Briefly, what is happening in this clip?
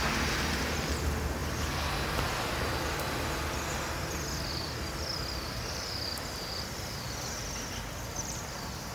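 A flock of waxwings calling with many short, high, thin trills one after another, over a steady background hiss.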